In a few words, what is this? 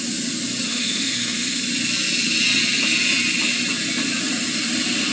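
background noise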